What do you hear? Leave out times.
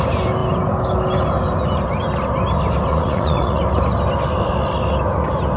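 Footsteps of a person walking outdoors, under a steady low wind rumble on the microphone, with faint bird chirps now and then.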